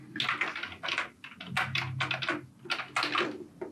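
Computer keyboard keys tapped in a quick, irregular series of light clicks.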